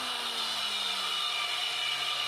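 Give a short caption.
Tool and cutter grinder motor starting up.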